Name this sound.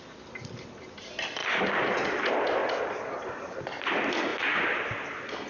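billiard balls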